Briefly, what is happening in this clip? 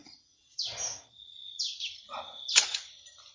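Irregular rustles, snaps and knocks of lemons being picked by hand from the tree and handled, with birds chirping and a steady high tone underneath.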